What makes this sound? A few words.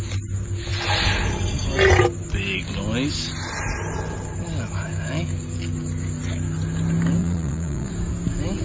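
crocodile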